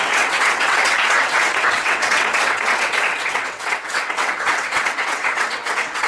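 Audience applauding: dense, continuous hand clapping that eases slightly in the second half.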